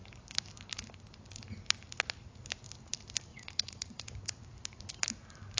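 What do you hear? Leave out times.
Safety match heads crackling as they catch fire one after another in a burning mound of matches.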